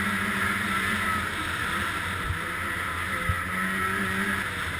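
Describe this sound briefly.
Ski-Doo 800R snowmobile's two-stroke twin engine running at speed, its pitch rising and falling with the throttle.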